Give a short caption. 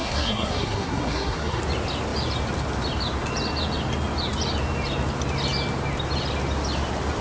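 Small birds chirping in many short, high notes scattered throughout, over the rustle of a light breeze in the trees.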